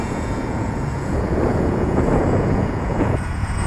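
Electric motor and propeller of a Dynam F4U Corsair RC model warbird in flight, a faint steady drone.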